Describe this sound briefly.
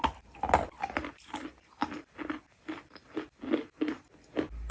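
Wet chalk paste being chewed, with wet mouth clicks and smacks coming thick and irregular throughout.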